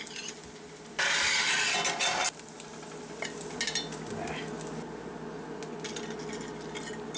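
Metal spatula scraping across the rough, as-cast cooking surface of a cheap modern cast iron skillet for about a second, followed by a few light clinks of the spatula as the eggs go onto a plate.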